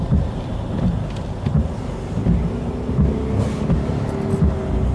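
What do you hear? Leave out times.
Ford car heard from inside the cabin while driving on wet roads.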